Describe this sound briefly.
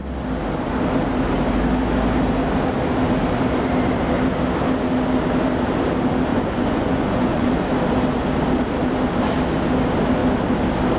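Mercedes-Benz SLR McLaren's supercharged V8 running loudly as the car rolls slowly away.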